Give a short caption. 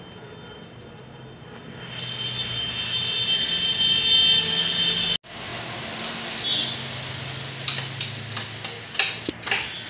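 A motor vehicle engine running steadily in the background.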